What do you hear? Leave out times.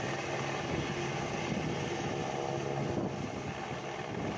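Light single-rotor army helicopter hovering low over the water, its rotor and turbine engine making a loud, steady drone throughout.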